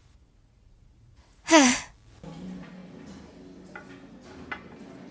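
A woman's short sigh, falling in pitch, about one and a half seconds in after near silence. It is followed by a quiet room hum with a few faint clicks, about a second apart, like footsteps on a hard floor.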